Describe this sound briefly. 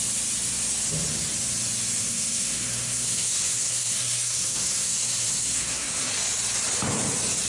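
Closed-cell spray foam gun spraying foam onto a barn's metal roof: a steady, even hiss over a low hum.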